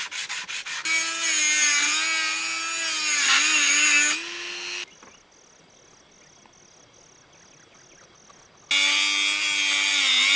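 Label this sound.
sandpaper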